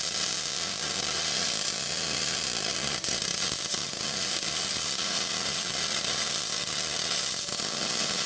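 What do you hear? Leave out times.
MIG welding arc on cast iron: a steady, continuous crackle from Rockmount Jupiter wire under 75/25 argon/CO2 shielding gas, which is what a good weld on cast iron needs to sound like.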